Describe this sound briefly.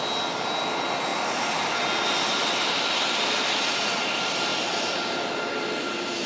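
Embraer KC-390's twin turbofan jet engines running as the aircraft passes.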